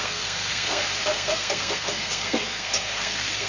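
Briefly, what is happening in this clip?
Chicken pieces sizzling in hot oil in a steel kadai, with a metal spatula scraping the pan as the fried pieces are lifted out onto a steel plate.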